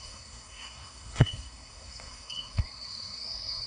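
Crickets chirping steadily in the background, a continuous high-pitched trill with faint repeating pulses. Two sharp clicks cut through, about one and a half and about three seconds in.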